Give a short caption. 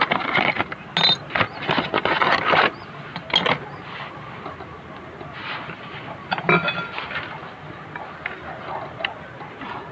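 Motorcycle disc brake pads and hand tools being handled while a scooter's front brake pads are changed: scattered metal clinks and clicks.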